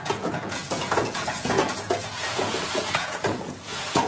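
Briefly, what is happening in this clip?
Metal sheet pans and trays clattering and scraping against each other and a stainless steel sink as they are scrubbed in soapy water, with water splashing; many irregular knocks throughout.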